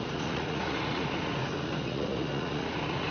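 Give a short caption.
A motor yacht's thrusters run in a check before docking: a whirring propeller motor over the steady drone of the boat's engines.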